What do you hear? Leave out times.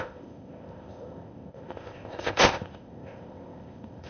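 Kitchen supplies (a plastic spray bottle, a box of foil, a packaged roast) set down one after another on a countertop.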